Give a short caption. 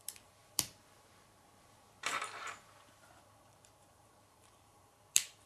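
Plastic K'nex rods and connectors clicking as they are snapped together and handled: scattered sharp clicks at irregular intervals.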